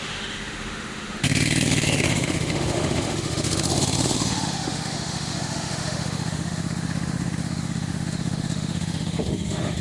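Small gasoline engines running steadily with a pulsing beat. About one and a half seconds in, the sound jumps abruptly louder, and the engine rises and falls once around four seconds in.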